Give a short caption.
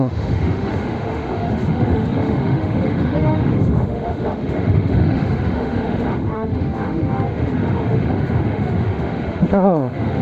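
Motorcycle engine running while riding at low speed, with steady wind rumble on the microphone. A few short sounds rise and fall in pitch along the way.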